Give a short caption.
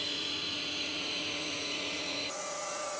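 Sliding table panel saw running and cutting a large solid-pine three-ply panel.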